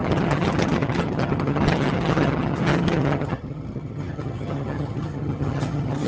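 Wind rushing over the microphone from a moving train's open carriage window, with the train's running noise underneath. About halfway through it drops and turns muffled for a couple of seconds, then the rush comes back.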